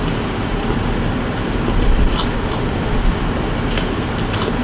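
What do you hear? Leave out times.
A person chewing a mouthful of soft white-bread peanut butter sandwich, with quiet wet mouth sounds and small clicks.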